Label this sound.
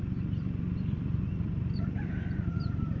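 rooster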